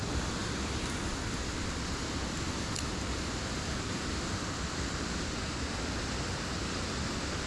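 Steady rush of water pouring down a stepped concrete spillway, with a low, fluttering wind rumble on the microphone.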